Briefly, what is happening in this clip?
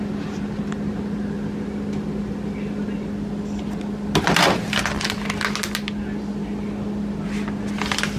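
Dishes knocking and clinking as they are handled on a wooden table.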